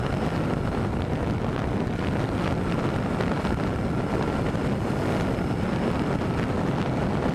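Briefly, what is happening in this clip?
Wind rushing steadily over the microphone of a camera on a Honda CB1000R motorcycle at cruising speed, with the bike's inline-four engine running underneath.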